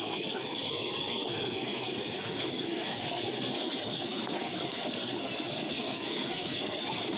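Steady rushing and splashing of pumped water pouring out of a pipe down a chute into a pond.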